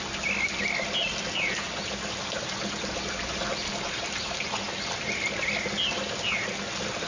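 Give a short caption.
Small birds chirping in short clusters of quick high notes, on and off, over a steady rushing hiss like running water and a low hum.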